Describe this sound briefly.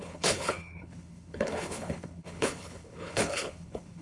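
Small cardboard toy box handled on a wooden tabletop: about half a dozen short knocks and scrapes as it is tipped over and set down.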